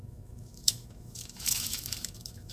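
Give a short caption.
Metal HVAC duct tape crinkling and rustling as an overlapping strip is laid down and pressed flat by hand, in uneven scratchy bursts with a few sharp ticks.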